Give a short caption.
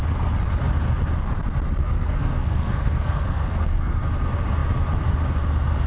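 BMW F850GS parallel-twin engine running steadily while the motorcycle is ridden along at moderate road speed, with wind and road noise over it.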